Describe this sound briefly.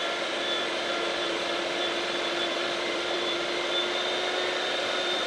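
Electric hand mixer whipping cream in a glass bowl.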